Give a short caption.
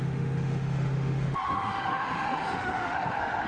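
A car engine holding a steady note.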